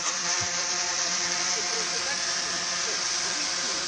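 Quadcopter drone's propellers buzzing steadily in flight, an even multi-toned whine.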